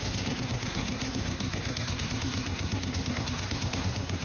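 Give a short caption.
A 1979 Honda CB400T's air-cooled parallel-twin engine idling steadily.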